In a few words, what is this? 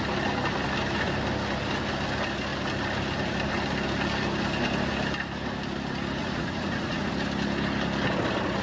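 engine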